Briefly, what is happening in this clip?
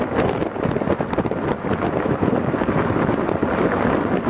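Steady rush of road and wind noise from a moving car, with wind buffeting the microphone in quick, irregular gusts.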